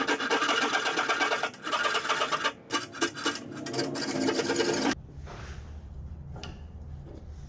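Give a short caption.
Hand saw cutting a wooden block clamped in a vise, in quick, even back-and-forth strokes with a few short pauses.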